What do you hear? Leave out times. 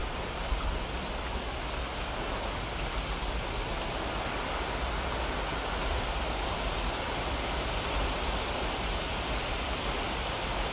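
Steady rain falling.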